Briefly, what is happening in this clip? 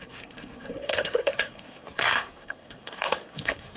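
Irregular sharp metal clanks and clinks of a pry bar working an engine oil pan loose from a Cummins 5.0 L turbo diesel V8 block, the pan held fast by sealant.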